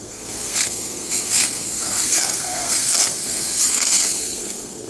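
Dry, ripe rice stalks and straw rustling and crunching in a series of short swishes, about one every half second, as rice is harvested by hand.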